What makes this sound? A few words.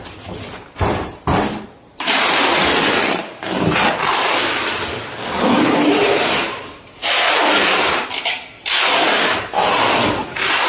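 stretch film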